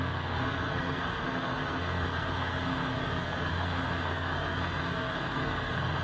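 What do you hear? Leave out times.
Steady rushing air noise of a paint spray booth's ventilation.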